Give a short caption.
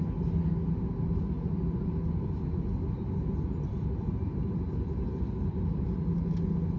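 Inside the cabin of a Boeing 737-900ER taxiing: a steady low rumble from its CFM56 engines at idle and the airframe rolling, with a low hum that comes and goes and a faint steady whine.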